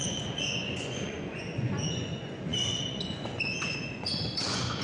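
Badminton players' court shoes squeaking on a sports-hall floor: a string of short, high squeaks one after another, over the steady low rumble of a large hall.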